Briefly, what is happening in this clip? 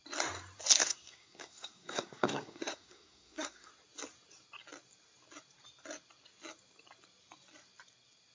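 Close-up eating sounds.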